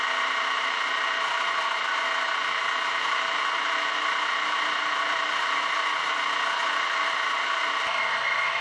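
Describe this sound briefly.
200-ton hydraulic press running under load as its ram slowly presses a Graphalloy bushing into a metal housing: a steady machine whine made of many even tones.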